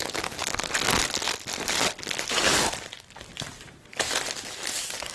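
Plastic packaging crinkling as a USPS mailer envelope is handled and the plastic bag inside is pulled out. A sharp, louder rustle comes about a second in, and there is a brief lull a little past the middle.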